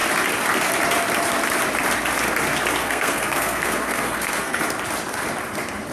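A crowd of guests applauding, many hands clapping together. The applause slowly dies away toward the end.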